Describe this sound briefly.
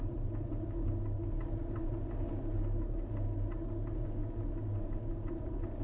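A vehicle driving along at an even pace: a steady low rumble.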